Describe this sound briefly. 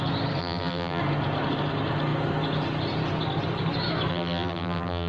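Steady street ambience of light traffic, with the low hum of a distant motorcycle engine.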